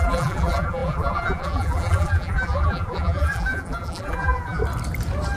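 Waterfowl calling: many short, overlapping calls, over a low steady rumble.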